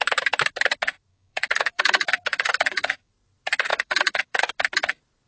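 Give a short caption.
Typing on a computer keyboard.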